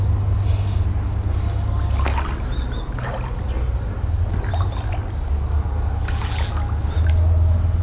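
Creek water moving around a wading angler's legs: a steady low rumble with small splashes, and a short hiss near the end.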